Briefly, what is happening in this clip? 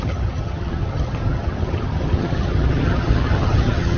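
Street traffic.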